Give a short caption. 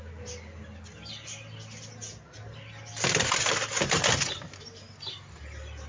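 Domestic pigeon flapping its wings.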